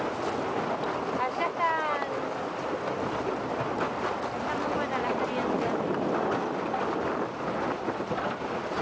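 Broken sea ice crunching and scraping against the hull of a moving tour boat, a dense, continuous clatter.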